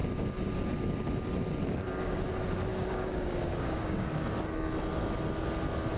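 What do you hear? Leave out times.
Yamaha R15 V3's single-cylinder engine droning steadily at speed.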